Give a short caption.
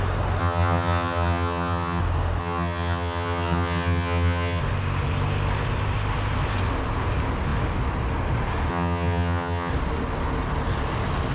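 Steady, loud rush and rumble of wind and riding noise on the microphone of a camera carried on a mountain bike ride.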